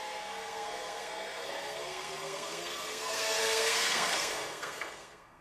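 Hiss together with a mechanical whine whose several pitches slowly drift up and down. It swells about three and a half seconds in, and the hiss cuts off shortly before the end.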